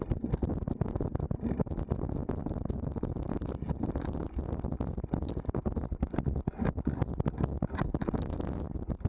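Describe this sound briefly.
Wind buffeting the microphone over a steady low rumble packed with irregular knocks and rattles, as from a mountain bike ridden fast over rough trail.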